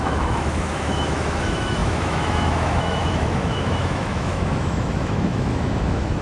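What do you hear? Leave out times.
Steam locomotive CT273, a Kawasaki-built C57-type 4-6-2, working a passenger train past with a steady running noise. It is mixed with road traffic from a highway beside the line.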